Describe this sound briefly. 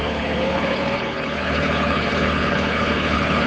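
John Deere 1210E forwarder's diesel engine running steadily and growing gradually louder as the machine drives closer.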